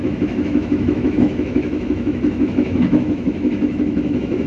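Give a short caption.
Passenger train carriage running along the line, its wheels rumbling and clattering steadily on the rails, heard from the open rear end of the carriage.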